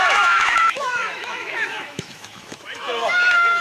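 Men shouting across an open pitch, long drawn-out calls for about the first second and again near the end, with shorter, quieter calls in between. A single sharp knock comes about two seconds in.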